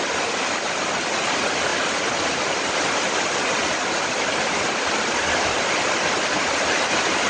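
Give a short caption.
Steady rain falling on the leaves of garden trees and shrubs, an even hiss that holds at one level throughout.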